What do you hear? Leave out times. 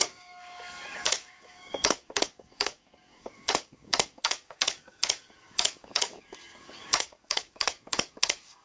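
Pneumatic nail gun firing nails through a plywood lid into a pine box frame.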